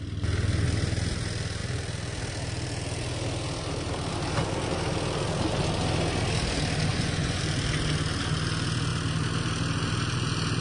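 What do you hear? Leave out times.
Two-stage snowblower's small engine running steadily.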